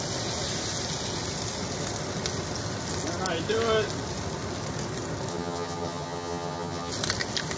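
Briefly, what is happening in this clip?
Battered tofu slabs frying in hot oil in a stainless steel pan, sizzling steadily, with a few sharp clicks as a spatula works against the pan.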